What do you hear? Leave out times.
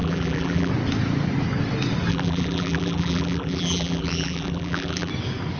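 Outdoor ambience: a steady low rumble throughout.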